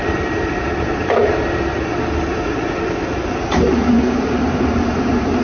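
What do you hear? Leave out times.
Metal clunks from the feed-rate selector knob and levers on a TOS-Kuřim FNK 25 milling machine's knee being shifted to change the table feed, over a faint steady hum of the machine running. There are several sharp clunks.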